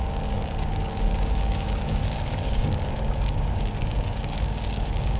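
Car engine running with a steady low hum and rumble, heard from inside the vehicle.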